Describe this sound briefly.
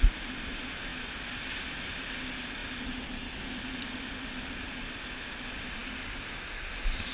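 Steady wash of small waves breaking on a sandy beach.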